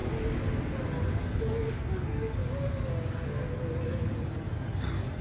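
Steady outdoor ambience: a constant high-pitched insect drone over a low, even rumble.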